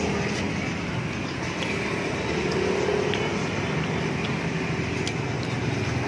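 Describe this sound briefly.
Steady road-traffic noise.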